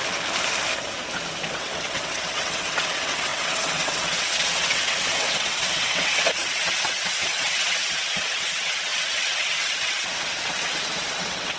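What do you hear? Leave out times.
Chilli paste, oil and vegetables frying in a hot wok: a few light spatula scrapes.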